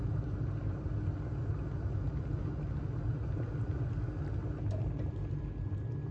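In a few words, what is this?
simmering pot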